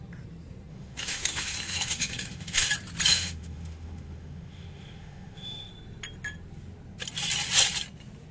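Miniature stainless-steel toy utensils clinking against one another as they are handled and set down on concrete, in bursts: a longer run from about half a second in, and another near the end.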